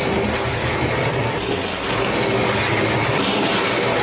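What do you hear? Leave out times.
Hornby Dublo tank engine chassis running along the track under its horseshoe-magnet motor, with neodymium magnets fitted beside the horseshoe magnet.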